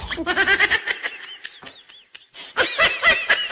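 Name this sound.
laughter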